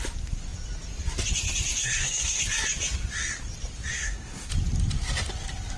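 Loose red bricks knocking and scraping as they are stacked by hand into a makeshift stove, with a few sharp clacks. A crow caws about five times in the middle.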